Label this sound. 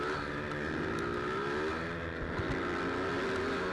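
motorcycle engine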